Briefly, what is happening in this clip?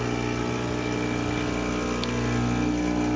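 Expobar Brewtus IV espresso machine's pump running while it pulls a shot.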